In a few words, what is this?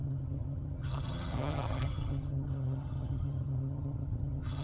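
snoring person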